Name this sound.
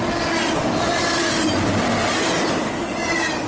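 train horn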